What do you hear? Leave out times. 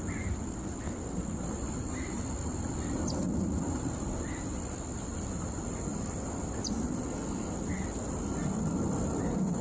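Outdoor wildlife ambience: a steady high insect drone.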